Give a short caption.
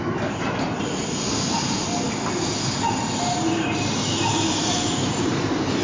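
Keihan electric train at a station platform, running with a steady rumbling wheel and car noise and a high hiss of air.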